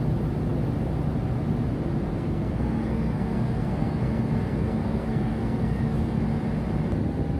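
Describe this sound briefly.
Train's diesel engine running steadily, being warmed up, heard loudly from the platform; described as running very strong.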